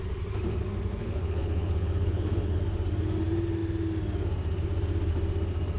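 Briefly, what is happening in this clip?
Honda Pioneer 1000-5 side-by-side running at low speed over a rocky trail. Its engine gives a steady deep rumble that rises and falls a little with the throttle, with light knocks and rattles from the body over the rocks.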